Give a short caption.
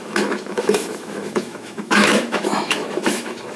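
A cardboard box being opened by hand: irregular rustling, scraping and tapping of the cardboard flaps and packaging.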